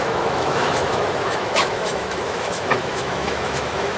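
Steady noise of a busy city street with people around, with two brief, sharper sounds rising above it about two and three seconds in.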